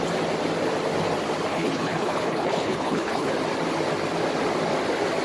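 Steady rushing hiss of compressed-air paint-spraying equipment, with a faint low hum under it. It cuts in suddenly and stops suddenly just before the end.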